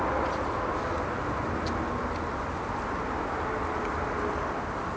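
Distant steady roar of an Airbus A350's Rolls-Royce Trent XWB jet engines as the airliner rolls along the runway, slowly getting quieter.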